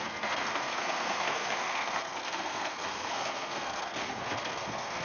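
Wire shopping cart rolling over asphalt, its wheels and basket giving a steady rattling rumble.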